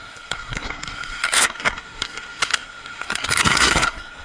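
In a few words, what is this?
water slide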